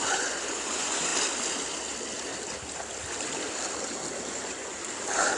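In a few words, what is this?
surf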